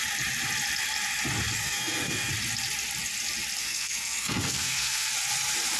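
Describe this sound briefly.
Turkey pieces sizzling as they brown in hot fat in a cooking pot, with a few knocks of a utensil against the pot.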